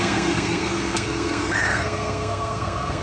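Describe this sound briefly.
Crows cawing.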